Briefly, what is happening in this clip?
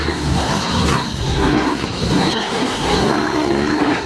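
Radio-controlled model helicopter flying aerobatics, its rotor and motor sound rising and falling in pitch again and again as it manoeuvres.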